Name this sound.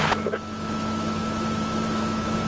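fire engine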